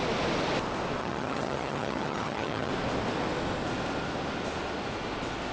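Steady rushing noise of surf breaking on a sandy beach. The hissy top end drops away about a second in.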